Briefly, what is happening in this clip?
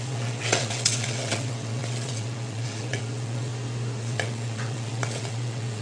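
Fried chicken wings, cheese sticks and fries tipped from a wire-mesh strainer onto a plate.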